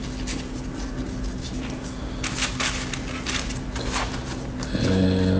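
Soft, scattered rustles and light taps of nitrile-gloved hands rolling sweet potato dough into balls and setting them on a parchment-lined baking sheet. A short, steady hum stands out near the end.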